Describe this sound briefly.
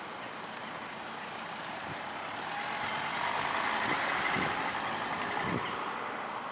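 A road vehicle passing by.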